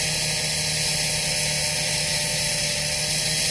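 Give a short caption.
Steady diesel engine drone from an excavator-based piling rig running, with a held whine that wavers slightly in pitch.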